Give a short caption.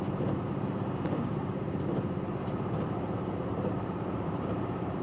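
Inside the cabin of a KiHa 261 series diesel railcar running along the line: a steady drone of engine and wheels on rail, with a constant low hum and a few faint clicks.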